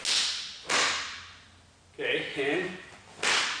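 Cotton taekwondo uniform sleeves snapping with fast strikes: three sharp cracks, two close together near the start and one shortly before the end.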